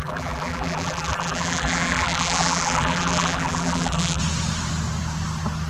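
Engine noise of a passing vehicle that swells, peaks about three seconds in and fades, over a steady low hum.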